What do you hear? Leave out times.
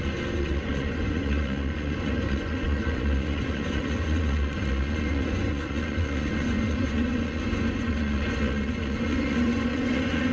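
Pro Late Model race car engine running hard at racing speed over a heavy low rumble.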